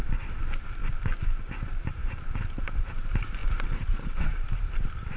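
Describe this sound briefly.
Specialized Stumpjumper mountain bike rattling and clattering as it is ridden fast over paved paths: rapid, irregular clicks and knocks over a steady low rumble of tyres and wind.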